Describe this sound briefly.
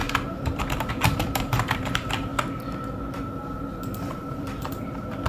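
Computer keyboard typing.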